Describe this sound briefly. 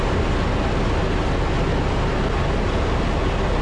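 Airbus H125 single-engine helicopter in cruise flight, heard inside the cabin: a steady, even rush of turbine, rotor and airflow noise with a deep low rumble, unchanging throughout.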